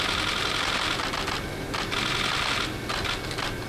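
Camera shutters clicking: two dense bursts of rapid clicks, the first about a second and a half long and the second shorter, then scattered single clicks.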